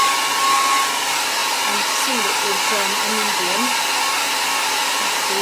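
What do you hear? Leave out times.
Handheld hair dryer blowing steadily, with a steady whine over its rush of air, as it dries a wet watercolour painting.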